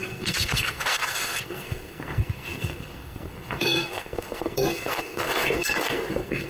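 Chopsticks clicking and scraping against ceramic plates of pasta: a scatter of light clinks, the sharpest about three and a half seconds in.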